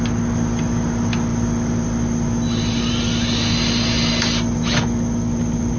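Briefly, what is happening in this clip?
Steady high chirring of insects.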